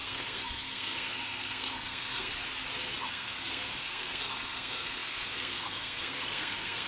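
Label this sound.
printer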